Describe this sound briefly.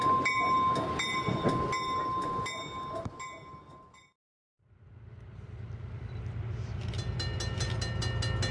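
A locomotive bell ringing in steady, evenly spaced strokes as a diesel locomotive rolls past.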